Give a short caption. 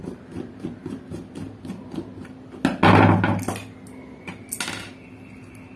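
Small hard clicks, scrapes and knocks of a screwdriver working the screw of a plastic three-pin plug and the plug being opened and handled on a wooden bench.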